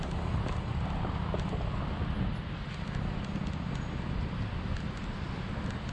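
Oxelo scooter's small wheels rolling over stone paving slabs, a steady low rumble with faint scattered ticks, mixed with wind buffeting the microphone.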